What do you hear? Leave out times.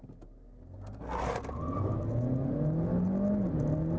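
Skoda Fabia vRS Estate's twincharged 1.4 TSI engine, heard from inside the cabin.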